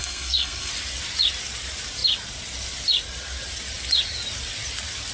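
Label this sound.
bird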